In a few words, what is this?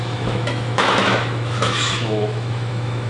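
bone saw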